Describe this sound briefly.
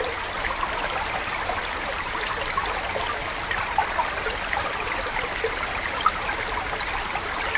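Steady running water, an even rushing sound that holds without change throughout.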